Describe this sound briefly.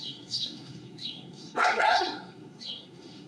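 Dog yapping.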